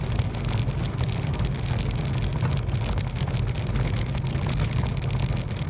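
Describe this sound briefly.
Road bike rattling over cobblestones, heard from a handlebar-mounted camera: a continuous dense clatter over a steady low rumble.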